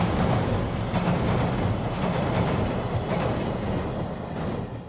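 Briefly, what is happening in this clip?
Container freight train wagons running over a steel girder bridge, with a dense rumble and a rapid clatter of wheels.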